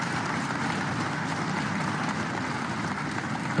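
Snooker arena audience applauding a shot: steady clapping.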